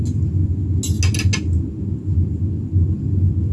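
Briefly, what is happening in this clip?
Metal fork and spoon clinking and scraping against a ceramic plate: a dozen or so scattered sharp clinks, some in quick clusters, over a steady low hum.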